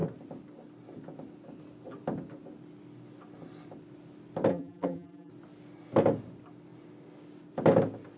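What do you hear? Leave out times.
Whiteboard being wiped with a handheld eraser.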